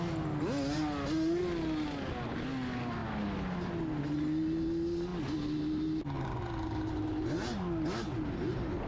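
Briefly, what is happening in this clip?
Yamaha Banshee's twin-cylinder two-stroke engine running as the quad is ridden, its pitch repeatedly rising and falling as the throttle is worked up and down.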